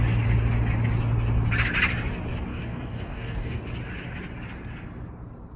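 Outdoor yard ambience with a steady low machine hum that stops about one and a half seconds in, where a short harsh bird squawk is the loudest sound. The whole sound then fades out.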